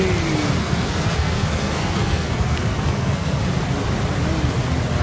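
Steady rush of floodwater churned up by a vehicle driving through a flooded street, with a low rumble underneath.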